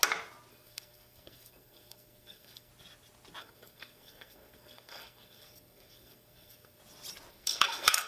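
Hex key turning the set screws out of a Jet JWL-1642EVS lathe's cast handwheel: small metal clicks and faint scraping, with a sharp click just under half a second in. Louder rubbing and knocking near the end as the handwheel is handled.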